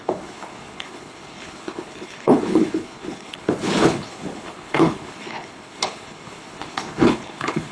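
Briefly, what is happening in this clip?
Small bench-mounted lever press and metal loading parts being handled while loading blocks for a .32 Patriot Pistol.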